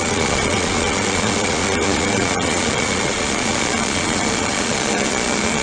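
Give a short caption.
Ultrasonic cleaning tank running with water circulating: a steady hiss and hum with a few faint, steady high tones.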